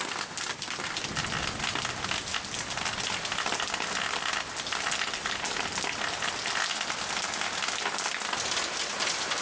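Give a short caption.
Heavy rain pouring steadily onto paving and foliage in a summer thunderstorm.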